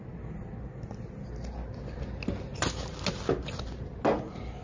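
Handling noise from a phone microphone being moved about: rustling and cloth brushing the microphone, with a few short knocks and bumps about three and four seconds in, the last one the loudest.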